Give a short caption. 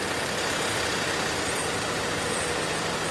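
Engines of a slow-moving convoy of police motorcycles and a military vehicle running steadily as they pass.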